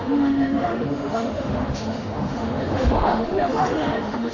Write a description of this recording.
Das menschliche Ohr besitzt ca. 30.000 afferente Nervenfasern, die die Verarbeitung der eintreffenden Schallwellen zum Gehirn weiterleiten. Aber es besitzt auch ca. 500 efferente Nervenfasern, die das Gehör willentlich steuern können - das ist selektive Aufmerksamkeit. In der überfüllten Mensa bleibt so noch Konzentration für ein Gespräch mit der besten Freundin. Mein Dictaphon kann das natürlich nicht.